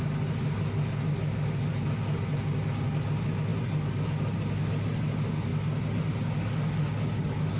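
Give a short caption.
Twin-turbocharged V8 race engine idling steadily.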